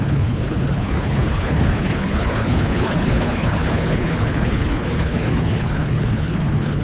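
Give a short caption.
Vehicle travelling at highway speed: a steady low engine drone under a constant loud rush of wind and road noise.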